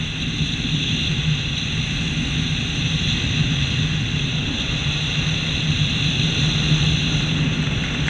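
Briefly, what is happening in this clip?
Steady wind rushing over a body-worn camera's microphone as a skydiver glides down under an open parachute canopy, with a low rumble and a hiss that hold steady.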